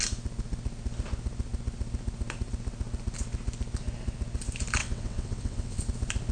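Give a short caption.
Scissors snipping and packaging being handled as a taped mail package is cut open: about ten sharp, irregular clicks over a steady low hum.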